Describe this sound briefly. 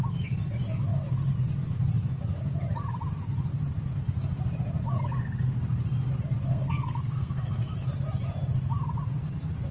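Forest birds calling.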